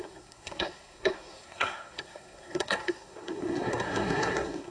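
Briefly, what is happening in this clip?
Janome electric sewing machine top-stitching through layers of fabric in bursts.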